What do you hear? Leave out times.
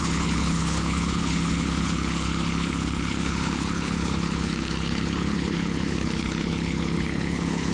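Walk-behind power trowels (concrete 'helicopters') running steadily, their small petrol engines humming at a constant speed as the rotating blades smooth a fresh concrete slab.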